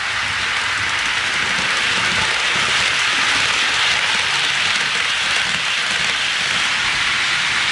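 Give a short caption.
HO scale model trains rolling along sectional track: a steady hissing clatter of small metal wheels on the rails.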